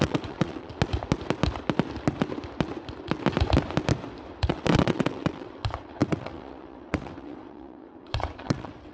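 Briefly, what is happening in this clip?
Fireworks barrage.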